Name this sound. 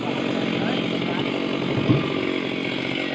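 chainsaw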